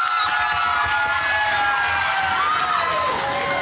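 People shrieking and laughing in excitement: long high-pitched squeals held for several seconds, their pitch slowly falling.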